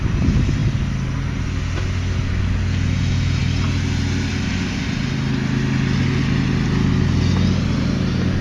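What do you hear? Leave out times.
A vehicle engine idling steadily.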